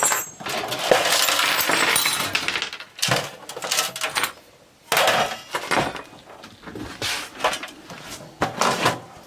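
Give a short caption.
Loose small metal sewing machine parts clattering and jingling as they are tipped out of a steel drawer onto a wooden table, in several long bursts.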